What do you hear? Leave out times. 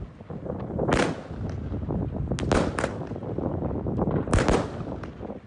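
A 500-gram, 40-shot consumer firework cake firing shot after shot.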